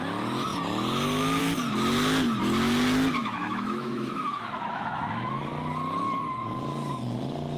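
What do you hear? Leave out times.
Turbocharged pickup truck doing a burnout and donuts: the engine revs rise and fall over and over while the rear tires squeal in a steady high screech.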